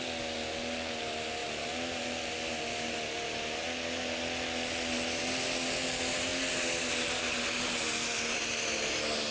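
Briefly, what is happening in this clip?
Pro Stock pulling tractor's diesel engine working under full load as it pulls the weight-transfer sled down the track, growing steadily louder as it comes closer.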